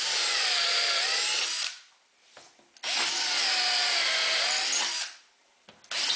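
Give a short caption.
Cordless drill with a 3/8-inch bit boring pin holes through a drilling jig into a wooden table leaf.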